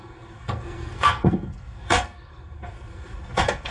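Sharp metal clicks and knocks as a butane canister is worked in and out of a Camp Chef portable single-burner stove's fuel compartment and the compartment cover is shut. About six or seven irregular clicks, the loudest about a second and a quarter in and about two seconds in.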